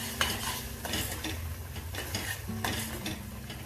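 Stainless steel slotted spoon repeatedly scraping and clinking against a steel pot while stirring a thick tomato-onion masala, with a soft sizzle of the paste frying in oil as the spices are cooked in.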